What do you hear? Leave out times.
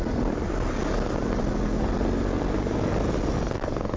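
Motorcycle engine running under way, its pitch gliding up and down with speed, under heavy wind rumble on the camera's microphone.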